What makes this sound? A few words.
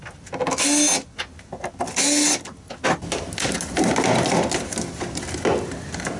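power screwdriver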